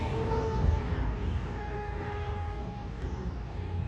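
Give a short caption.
Road traffic passing on a multi-lane road, with a low rumble of wind on the microphone.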